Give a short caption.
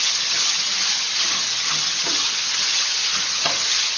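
Beef keema and chopped tomato sizzling in a frying pan as they are stirred and fried with a spatula.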